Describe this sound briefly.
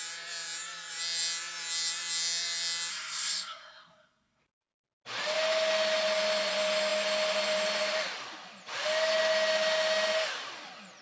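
Cordless die grinder with a small sanding drum running at high speed on micarta handle scales, its whine dipping and wavering in pitch as it bears on the work, in several runs that stop suddenly.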